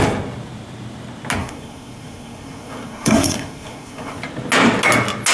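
About six separate light clicks and taps of a small hand tool and fingers against the metal chassis and plastic parts of an 8-track player's tape transport, as a small part is prised off. The sharpest clicks come close together near the end.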